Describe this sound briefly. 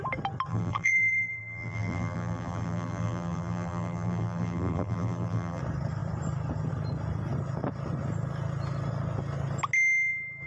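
Motorcycle engine running steadily at riding speed with wind and road noise.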